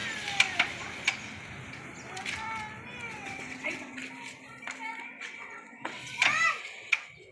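Several sharp clicks of a cue striking the flat disc pieces and the discs knocking together on a wooden Pinoy pool board, the loudest about six seconds in, over the voices of onlookers and children.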